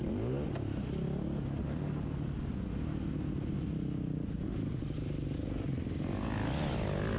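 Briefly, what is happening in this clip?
KTM 250 SX two-stroke motocross engine heard from a camera mounted on the bike, revving up hard and dropping off again and again through the corners and straights of a lap.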